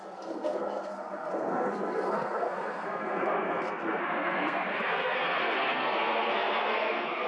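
Jet noise from a formation of nine Red Arrows BAE Hawk T1 jets passing overhead, a steady rushing sound that grows louder over the first couple of seconds as they approach, then holds.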